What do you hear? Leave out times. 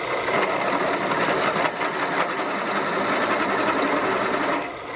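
Drill press running, its bit cutting a half-inch hole into a steel block.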